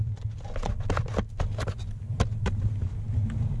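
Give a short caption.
Snow bike's engine idling with a steady low throb while the bike sits stuck in deep snow, over irregular sharp knocks and crunches of snow.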